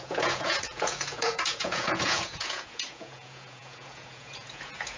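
A plastic milk jug and a SodaStream bottle being handled on a wooden table: a run of sharp knocks and clatters for about three seconds, then a quieter stretch while milk is poured from the jug into the bottle.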